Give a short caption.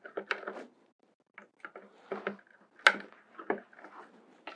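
Knife tip scraping and picking at the plastic around holes in a plastic bucket's bottom: irregular scrapes and clicks. It is trimming off the melted plastic burrs left where the holes were burned through with a red-hot wire.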